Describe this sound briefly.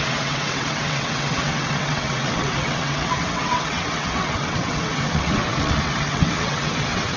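Steam train pulling slowly out of a station, heard from on board: a steady hiss over a low steady hum, with voices from the platform.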